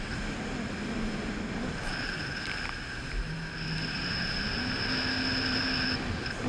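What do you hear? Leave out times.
Jet ski engine running under way, its pitch rising and falling repeatedly as the throttle is opened and eased, with a few steadier stretches between.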